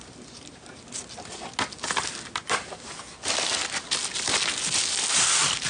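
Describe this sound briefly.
Stiff paper cards being handled and flipped: faint rustling and sliding.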